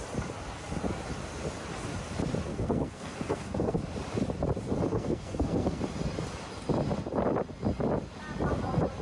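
Steam locomotive working close by, making irregular steam exhaust and hissing as it gives off heavy smoke and steam.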